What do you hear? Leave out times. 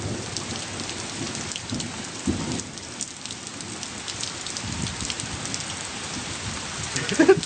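Steady rain falling.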